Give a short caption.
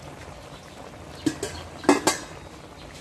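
A metal utensil clinks against a metal cooking pot of simmering pork adobo, about six sharp clinks in three pairs, as the pork is checked for tenderness.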